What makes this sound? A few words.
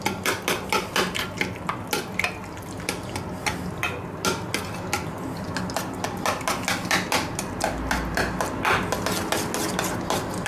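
spoon and bowl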